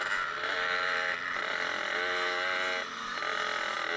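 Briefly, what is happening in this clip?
Suzuki RM65 two-stroke dirt bike engine revving up and falling back again and again under throttle as the bike rides the track.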